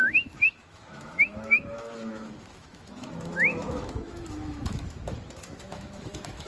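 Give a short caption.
Holstein dairy cows mooing low in the barn, overlaid by several short, high rising chirps, the loudest sounds.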